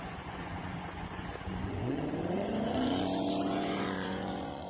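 Car engine under hard acceleration, its pitch climbing steeply about two seconds in and then holding high, over heavy road and wind noise.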